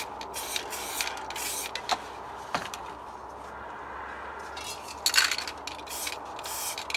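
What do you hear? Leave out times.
Aerosol spray paint can hissing in many short bursts, with a few longer sprays.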